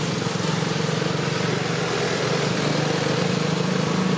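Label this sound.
engine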